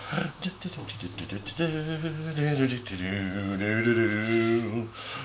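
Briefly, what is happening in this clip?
Soft rubbing hiss of a gloved hand working paste wax into a cast-iron table saw top.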